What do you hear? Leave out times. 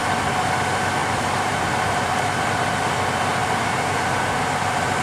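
Steady drone of fire-rescue machinery running at a fire scene, with a constant whine over a low rumble.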